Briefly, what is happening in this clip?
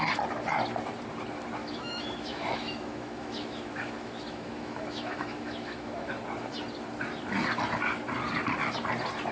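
Two dogs play-fighting and growling, in two short noisy bouts.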